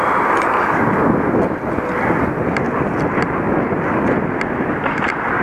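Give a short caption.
Steady rush of wind over the microphone of a camera on a moving bicycle, with riding noise. A few sharp clicks are scattered through.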